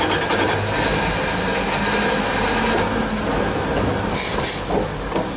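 A van's engine running with a steady mechanical rattle and low hum, with two short bursts of hiss about four seconds in.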